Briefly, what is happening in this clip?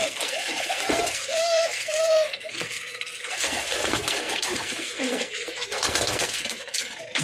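Domestic pigeons cooing repeatedly, with wavering coos that come and go. Mixed in are sharp knocks and flaps of birds moving and taking off in the wire cage.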